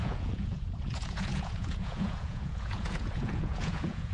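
Motorized outrigger boat under way: its engine running steadily underneath, with wind buffeting the microphone and water hissing and splashing past the hull in repeated surges.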